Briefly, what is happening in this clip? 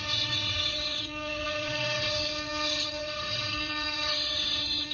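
A motor running steadily with a constant droning whine.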